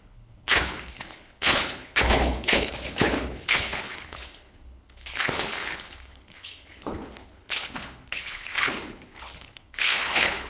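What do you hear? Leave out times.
Empty eggshells cracking and crunching under high-heeled shoes on a hard tile floor, in repeated bursts of crackling as the feet step and grind, with heels knocking on the tile.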